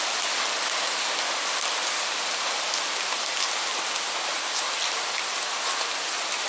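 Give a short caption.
Light rain falling steadily: an even hiss with the sharp ticks of single drops landing here and there.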